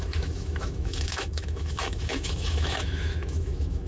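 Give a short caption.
Thin foam packing sheet crinkling and rustling as hands wrap a small part in it, an irregular run of crackles with a few sharper ones.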